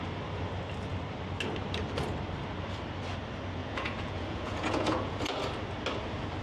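Diesel engine idling steadily, with several scattered clicks and knocks about two, four and five seconds in.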